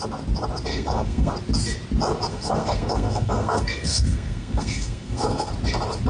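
A pen writing on paper: faint, short strokes one after another.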